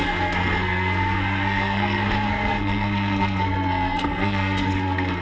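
Peugeot 208 R2B rally car's naturally aspirated 1.6-litre four-cylinder engine running hard at speed, heard from inside the stripped cabin. The engine note climbs gently, then eases off and shifts slightly near the end.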